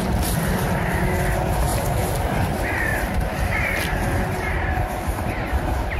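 Birds cawing, a run of short calls about two a second in the middle, over a low rumble of wind on the microphone.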